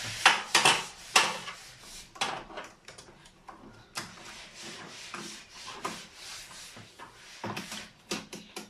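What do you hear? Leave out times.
Scraping, rubbing and small clicks of a plastic-insulated comb busbar being worked by hand into the terminals of a row of circuit breakers in a consumer unit.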